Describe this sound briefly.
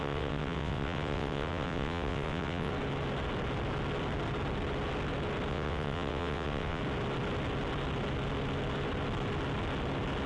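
Motorcycle engine running at a steady speed, a constant drone under heavy wind and road rush.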